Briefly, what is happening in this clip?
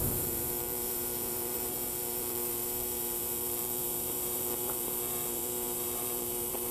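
AC TIG welding arc from a Sanjoe TIG200P AC/DC welder on 2 mm aluminium at 100 A, with 120 Hz AC frequency and 25% electrode-positive (cleaning) balance: a steady buzz with a hiss.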